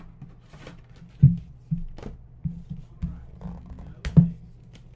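Baseball cards and their plastic holders being handled and set down on a desk: scattered light clicks and taps with a few brief sliding swishes, the sharpest clicks about one and a half seconds in and just after four seconds, over a low steady hum.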